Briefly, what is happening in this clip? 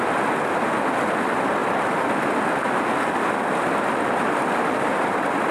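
Whitewater at East Fork Falls rushing over rock ledges: a loud, steady rush of water.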